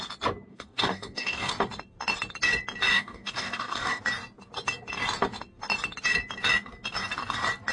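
Rapid, irregular clinking and jingling, like small hard pieces being shaken together, which stops abruptly about seven and a half seconds in.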